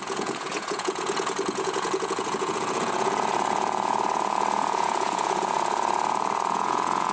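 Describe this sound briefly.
British Seagull two-stroke outboard motor running with its propeller in a tank of water.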